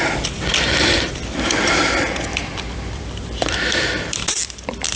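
Light clicks and rattles of a plastic zip tie being fitted around a block heater power cord and an engine wiring harness, with a quick run of sharp clicks near the end as it is pulled tight.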